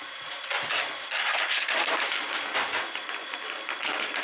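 A small plastic ball rattling and rolling around the plastic track of a cat's circle-track scratcher toy, with knocks as the cat's paw bats it. The clatter comes in irregular bursts starting about half a second in.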